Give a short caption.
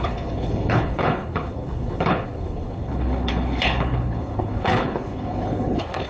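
A 20 x 2.40 bicycle tyre being worked onto a spoked wheel's rim by hand: irregular sharp clicks and knocks as the tyre and wheel are handled and the bead is pushed over the rim edge, over low rubbing and rustling.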